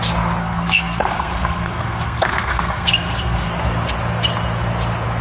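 Tennis ball struck with racquets in a baseline rally on a hard court: sharp pops about a second apart, with short squeaks of shoes on the court and a steady low stadium hum underneath.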